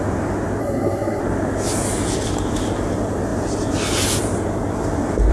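A chrome dumbbell being set down on the gym floor: a low thud about five and a half seconds in, followed half a second later by a sharp metallic clack. Before it, only quiet room hiss with a couple of faint soft rustles.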